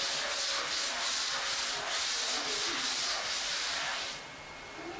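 Blackboard duster rubbing back and forth across a chalkboard, erasing chalk writing in quick scratchy strokes about two or three a second; the wiping stops about four seconds in.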